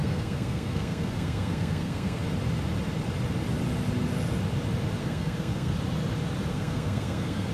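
Steady low rumble heard from inside a moving vehicle, engine and running noise at an even level.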